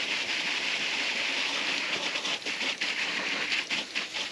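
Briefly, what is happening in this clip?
Garden hose spray gun jetting water onto waxed-canvas motorcycle saddlebags.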